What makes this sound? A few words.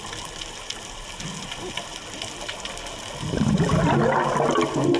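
scuba bubbles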